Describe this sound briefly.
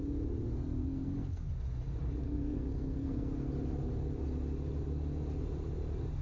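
Small motorcycle engine of a covered tricycle running under way.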